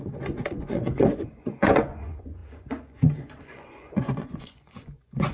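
Hands pressing and squeezing a beaded homemade slime, a sticky slime mixed with snow slime, giving a run of small sticky pops and crackles. Two louder thunks come about one and one and a half seconds in.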